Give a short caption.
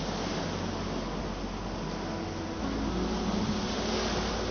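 Sea surf washing over a rocky shore: a steady rush of water.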